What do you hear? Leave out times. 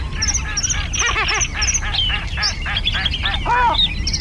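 Wetland bird chorus: many small birds singing and chirping together.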